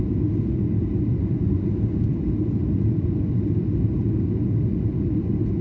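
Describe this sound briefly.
Steady low rumble of a Boeing 737-800's CFM56 engines and airflow heard inside the passenger cabin during the descent to landing, with faint steady tones above the rumble.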